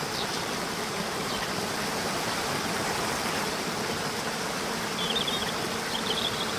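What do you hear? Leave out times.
Water rushing steadily over a rocky cascade.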